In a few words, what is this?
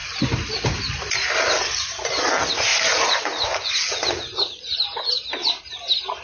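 chicken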